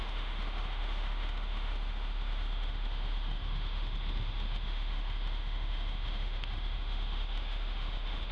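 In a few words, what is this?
bus engine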